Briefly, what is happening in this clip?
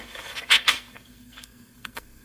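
Telephone line sounds as a call connects.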